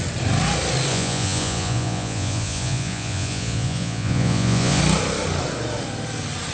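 Motorcycle engine revving up and down in short bursts as the bike is ridden through tight turns, with a longer climb in revs about four seconds in, then easing off near the end.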